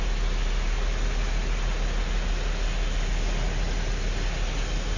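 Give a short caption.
Heavy diesel engines of a heavy-haul transport rig running steadily, with a deep, constant rumble under a continuous noise.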